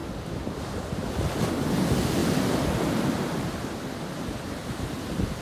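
Ocean surf breaking and washing up a sandy beach, a steady rushing that swells as a wave comes in about one and a half seconds in, then eases off.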